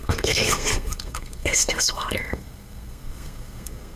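Close-miked ASMR whispering with sharp mouth clicks, stopping about two and a half seconds in.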